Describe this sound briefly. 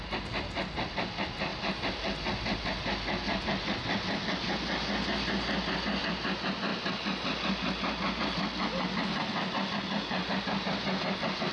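Steam locomotive sound.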